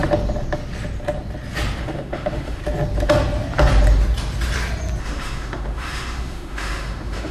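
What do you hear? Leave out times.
A few scattered light clicks and taps over a low steady hum.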